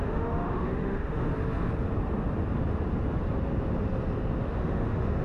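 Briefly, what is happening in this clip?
V-twin motorcycle engine heard from the rider's own bike, its pitch rising and falling as it accelerates and eases off through the bends, under a steady rush of wind noise on the helmet microphone.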